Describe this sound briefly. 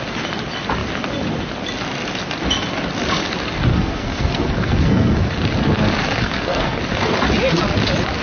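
Wind buffeting the microphone in repeated low gusts, over faint talk from people in the background.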